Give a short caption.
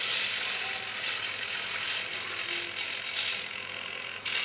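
Tilt drive of a homemade camera sphere, an electric motor turning a toothed gear, running as a gritty mechanical gear whirr in long stretches with short stops.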